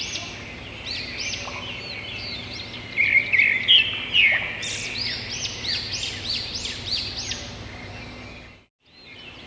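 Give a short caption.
Birds chirping in a dense chorus of quick, high chirps, with louder clusters of chirping several times.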